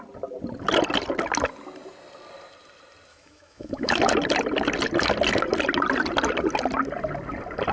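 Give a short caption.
Scuba regulator exhaust.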